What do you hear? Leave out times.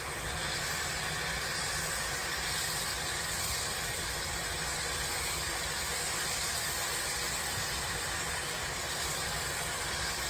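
Steam shovel's steam engine working hard, a steady mechanical rushing noise that does not let up, while it throws sparks from its stack.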